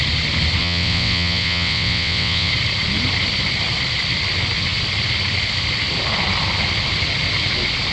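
Steady forest background: a constant high insect drone over a low, even rumble, with no calls from the monkeys.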